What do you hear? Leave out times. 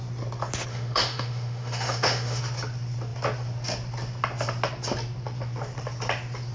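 A cardboard Funko Pop box with a clear plastic window being opened by hand: the top flap lifted and the packaging pulled apart, giving a string of crackles and sharp taps.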